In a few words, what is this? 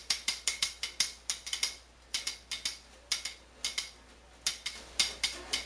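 plastic toy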